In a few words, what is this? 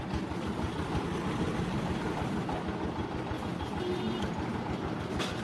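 traffic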